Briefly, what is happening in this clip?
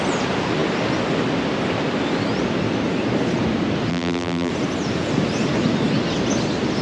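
Steady rushing noise of surf breaking on the beach, swelling and easing gently.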